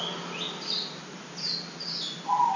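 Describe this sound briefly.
Spotted dove (derkuku) cooing over and over.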